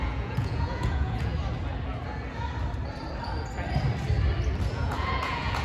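Volleyballs being hit and bouncing on a hardwood gym floor during a hitting drill: a handful of sharp, irregular smacks echoing in a large hall.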